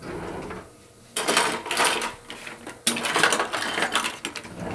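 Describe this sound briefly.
Kitchen handling noises: irregular rustling, scraping and knocking as things are moved about at the sink.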